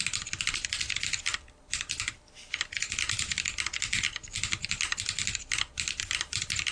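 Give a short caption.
Fast, continuous typing on a Lily58 Pro split mechanical keyboard fitted with Tribosys 3204-lubed Holy Panda tactile switches, an acrylic plate and case, and ABS DSA keycaps: a dense stream of key clacks, broken by a few short pauses.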